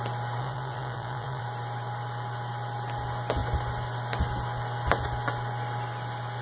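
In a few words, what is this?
electrical hum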